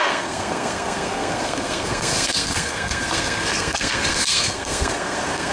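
Room tone: a steady hiss with scattered light clicks and knocks, and a faint thin high tone that comes in about one and a half seconds in.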